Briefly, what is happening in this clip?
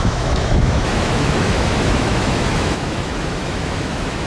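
Small waves surging and washing over a seaweed-covered rock shelf at the water's edge.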